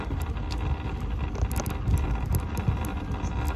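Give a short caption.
Mobility scooter travelling along a path, with steady wind noise rumbling on the microphone. A faint steady whine runs underneath, and small clicks come throughout.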